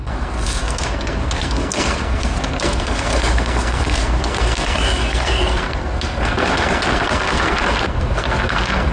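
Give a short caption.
Potting soil being poured into a plastic planter box and spread by a gloved hand.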